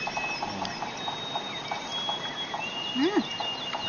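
Tropical forest ambience: a steady high insect hum with long held whistling tones, birds chirping, and a rapid run of short notes in the first two seconds. About three seconds in, a brief hummed 'mm' from a voice rises and falls.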